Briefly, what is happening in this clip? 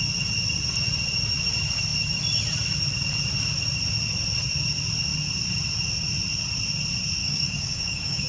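Insects droning steadily in the forest: one continuous high-pitched whine, unbroken throughout, over a faint low background rumble.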